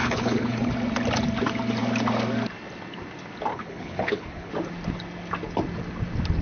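A boat motor running with a steady hum. About two and a half seconds in it drops abruptly to a quieter, lower hum, with scattered light knocks and splashes of water against the hull.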